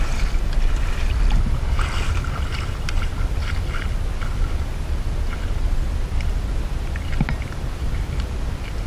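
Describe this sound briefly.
Wind buffeting the camera's microphone with a steady low rumble.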